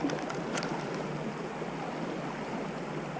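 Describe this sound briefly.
Shallow creek water flowing in a steady hush.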